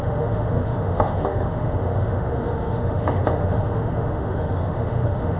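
Chef's knife slicing through a cooked New York strip steak, with a few light taps of the blade on a wooden cutting board, over a steady low background hum.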